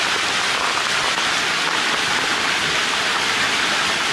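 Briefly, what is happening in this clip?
Heavy rain pouring down steadily.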